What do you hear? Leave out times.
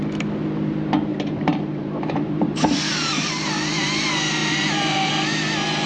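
Makita brushless cordless drill driving in the screws that hold a motor controller.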